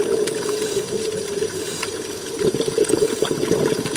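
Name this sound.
scuba bubbles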